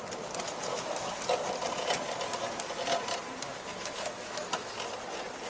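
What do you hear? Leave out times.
Wheels of a passing gauge 1 model goods train of tank wagons, coal wagons and a brake van rattling along the track, with many sharp irregular clicks.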